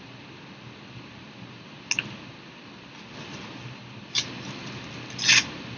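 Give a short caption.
Tissue paper being handled.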